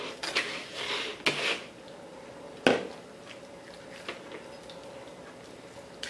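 Jagged-edged kitchen knife sawing and scraping meat off a raw chicken leg bone over a plastic plate: a run of rasping strokes in the first two seconds, then a single sharp knock just before three seconds in, and a few faint ticks after.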